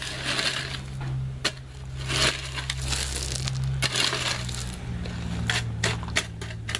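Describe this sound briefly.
A steel square-point shovel scraping and clinking irregularly through dirt and gravel.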